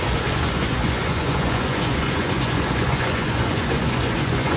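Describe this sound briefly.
Steady, even rush of water with no separate splashes or strokes.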